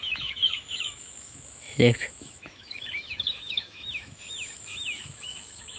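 Small birds calling in a quick run of short, swooping chirps, while an insect's thin, high, steady buzz comes and goes twice.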